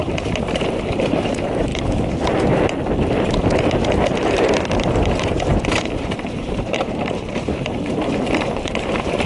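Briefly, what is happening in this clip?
Orbea mountain bike rolling fast downhill over a dirt and rocky trail: continuous tyre and trail noise with many quick rattles and knocks from the bike as it goes over the bumps.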